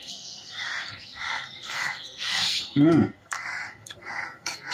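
Mouth noises of a person eating very spicy noodles: a run of quick hissing breaths and slurps about twice a second, with one short vocal cry about three seconds in.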